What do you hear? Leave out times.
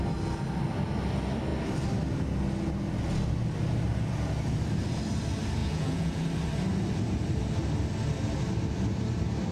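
Steady loud rumble of stage fire effects: gas-fed flames burning across the set.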